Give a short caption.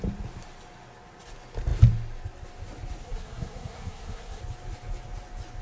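Handling noises from a leather boot being worked on.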